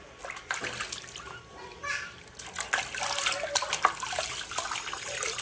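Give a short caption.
Water splashing and sloshing in a basin as a baby monkey is washed by hand, with water running into the basin from a tap.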